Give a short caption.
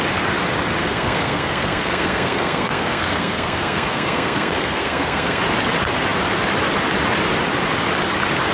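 Steady hiss of heavy rain mixed with the rush of the flooded Kunthipuzha river running bank-full, with a few scattered sharp ticks.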